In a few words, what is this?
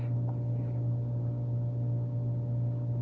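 hum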